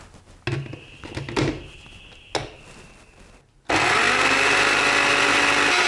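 A few knocks as the blender jar is fitted onto its base. Then, about three and a half seconds in, the electric blender's motor starts suddenly and runs loud and steady, its pitch rising a little as it spins up, chopping garlic cloves.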